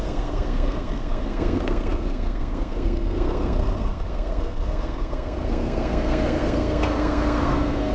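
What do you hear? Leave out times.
Aprilia Tuareg 660's parallel-twin engine running under load on a rough dirt trail, its revs rising and falling with the throttle.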